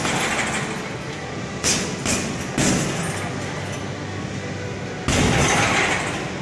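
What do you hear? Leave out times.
Gloved punches and a knee strike hitting a hanging heavy bag: six sharp hits at uneven intervals.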